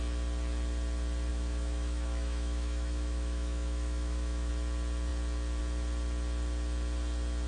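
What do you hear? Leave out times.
Steady electrical mains hum with a buzzy stack of overtones on the sound system's audio line, unchanging throughout.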